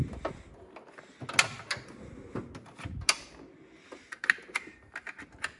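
Steel drawers of a rolling tool cart being pulled open and pushed shut, with a low rumble of the drawer sliding and tools rattling inside, and a run of sharp clicks and clacks. The sound cuts off suddenly at the end.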